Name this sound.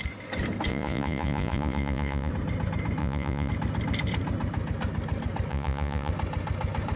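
tractor engine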